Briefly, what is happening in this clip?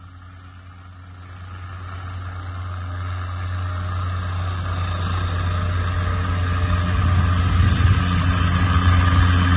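Small light helicopter flying in and coming to a hover close by.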